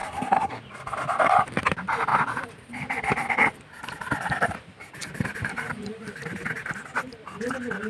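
Kitchen knife cutting through a snakehead fish's scaly skin on a wooden chopping board, with scattered small clicks and scrapes. Faint voice-like sounds run behind it and are the loudest part, strongest about one and a half seconds in and again near the middle.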